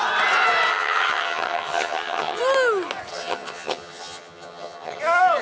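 Distant shouting and calling from players and spectators at a soccer match, with several voices at once early on, one drawn-out rising-and-falling call about two seconds in, and two short sharp knocks a little later.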